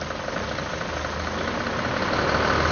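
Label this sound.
truck engine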